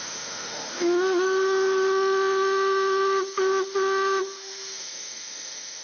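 Steam whistle of LMS Stanier Class 5 4-6-0 No. 45231 sounding one long blast of a few seconds, starting about a second in and broken twice briefly near its end. This is the five-minute warning before departure. Steady steam hiss from the standing locomotive runs throughout.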